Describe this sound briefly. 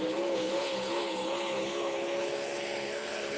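Pulling truck's engine at full throttle as it drags the weight-transfer sled down the track.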